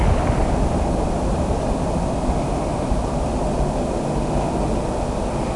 Poznan, Mateckiego street, balcony window - wind in unison mode
wind whistling through a small slit in a slightly bent balcony window. around 1:45 mark wind intensifies and it sounds as if an ensemble of harmonicas were playing in unison. (roland r-07)